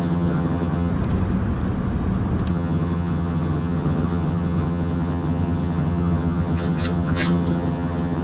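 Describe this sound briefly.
Steady low background rumble with a constant hum, like road traffic.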